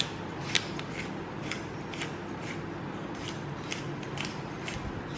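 Hand-twisted seasoning grinder clicking about twice a second as it crushes dried seasoning.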